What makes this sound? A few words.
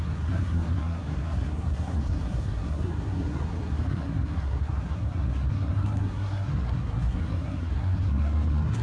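traffic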